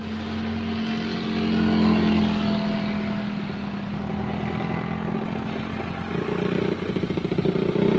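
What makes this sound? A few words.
motor vehicle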